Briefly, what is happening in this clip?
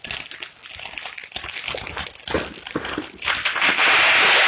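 Consumer fireworks going off close by: fountains spraying and shots rising, with rapid crackling pops.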